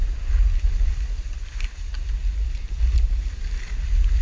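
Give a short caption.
Wind buffeting the microphone, a heavy rumble that rises and falls in gusts, with a few faint short scrapes over it.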